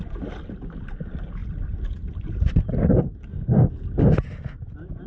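Water lapping against the hull of a small outrigger fishing boat, with three louder slaps or splashes in the second half.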